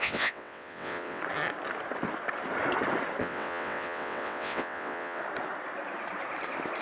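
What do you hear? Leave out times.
Footsteps and camera-handling knocks, irregular sharp clicks and scrapes, as a hiker scrambles over creek-bed rocks with a handheld camera, over a steady rushing background.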